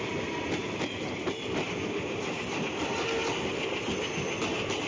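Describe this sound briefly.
Ganga Sutlej Express passenger coaches running along the track, heard from an open coach doorway: a loud, steady rumble of wheels on rail with clickety-clack over the rail joints.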